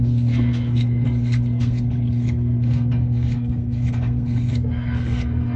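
Hair pick scratching through short, tightly coiled hair in quick, irregular strokes, over a steady low hum.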